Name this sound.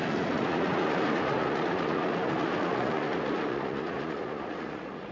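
train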